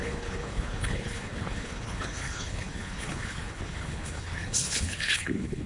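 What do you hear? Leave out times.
Residential street ambience heard on foot: a steady low rumble of traffic.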